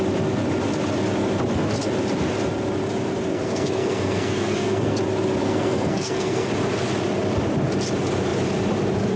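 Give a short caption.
Twin outboard motors running steadily at cruising speed, a constant drone, over the rushing water and spray of the boat's wake.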